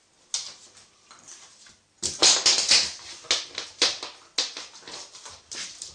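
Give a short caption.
A Bedlington terrier playing on its dog bed, making short dog noises and scuffling.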